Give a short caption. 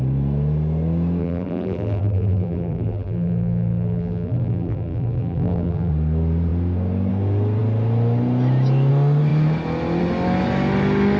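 Turbocharged Honda D15B four-cylinder under hard acceleration, heard from inside the cabin.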